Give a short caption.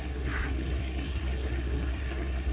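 Steady low engine drone, with crows cawing now and then.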